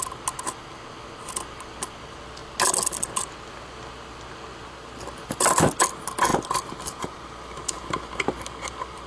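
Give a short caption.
Irregular clicks and rattles of a three-way light switch, its metal mounting strap and copper wires being handled close to the microphone as a wire is worked onto the switch's screw terminal.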